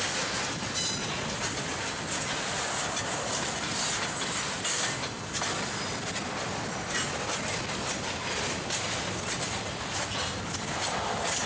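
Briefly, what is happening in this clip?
Freight train of double-stacked intermodal container well cars rolling past, its wheels and couplers giving a steady rumble with scattered clicks and knocks.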